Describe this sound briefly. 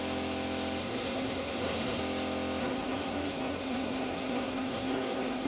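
Pneumatic spray gun hissing steadily as it lays clear coat onto a car body panel.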